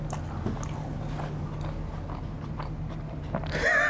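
A man chewing a mouthful of chicken burger close to the microphone, with small wet clicks and smacks of the mouth. Near the end comes a short vocal sound, a hum or laugh.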